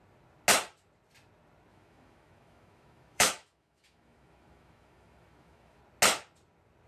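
Crosman SR357 CO2 BB revolver firing three shots, about two and a half seconds apart, with a faint click near the end.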